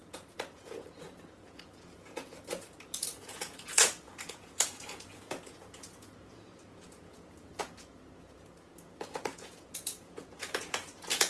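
Packaging being unwrapped by hand: crinkling, tearing and rustling in scattered short crackles, busiest about three and a half to four and a half seconds in and again near the end.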